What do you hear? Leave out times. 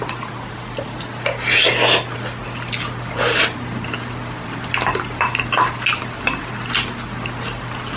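Eating sounds from a pot of Korean army base stew (budae jjigae): chopsticks picking up the food, a few short wet slurps and clicks, and chewing, over a low steady hum.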